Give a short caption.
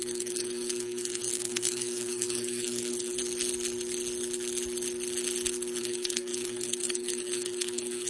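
Steady electrical hum from the energised electrode rig.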